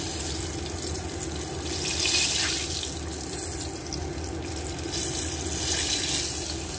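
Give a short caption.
Flour-coated chicken wings deep-frying in a pot of oil: a steady sizzling hiss that swells several times.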